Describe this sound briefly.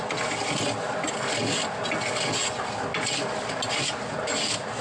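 Steel rod raking and scraping concrete mix across a block machine's steel mould box in quick rasping strokes.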